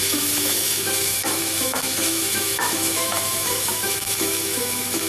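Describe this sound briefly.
Chopped vegetables and pine nuts sizzling in a frying pan while being stirred with a wooden spatula, with scattered knocks of the spatula on the pan.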